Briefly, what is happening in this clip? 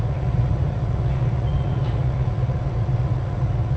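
Steady low hum of the indoor badminton hall, with a couple of short high squeaks of sneakers on the wooden court floor and a few faint taps.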